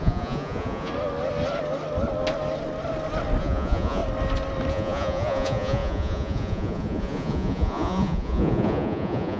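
Fuel-engined radio-controlled model speedboat running flat out, its engine a steady, slightly wavering high whine that fades about five and a half seconds in, with wind rumbling on the microphone.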